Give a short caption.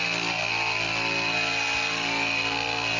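Handheld power sander running continuously against a bare steel car quarter panel, sanding the welded panel.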